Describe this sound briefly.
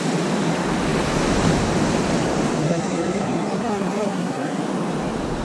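Small sea waves breaking and washing up a sandy beach, a steady surf hiss.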